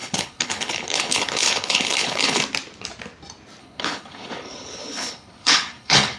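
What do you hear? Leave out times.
A small plastic-foil packet crinkling as flakes are shaken out of it onto the noodles.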